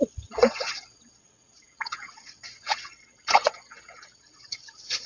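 Hands groping through shallow stream water, giving a few small, scattered splashes and drips.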